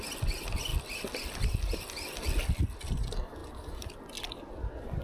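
Spinning reel being cranked to retrieve a rattling lure: a light, fast ticking at about three a second that stops about three seconds in. Low, irregular thumping and rumble run underneath throughout.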